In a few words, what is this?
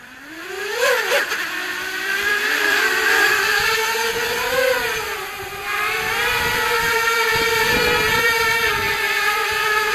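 quadcopter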